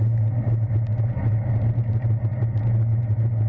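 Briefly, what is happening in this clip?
Steady, loud low rumble of a bicycle rolling on wet pavement, picked up through a handlebar-mounted GoPro Hero 2 in its sealed housing: road vibration and wind noise with no breaks or distinct events.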